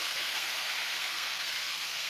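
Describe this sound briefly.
Spiced water poured into hot oil in a karahi, hissing and sizzling loudly as it hits the oil and turns to steam, the hiss slowly easing.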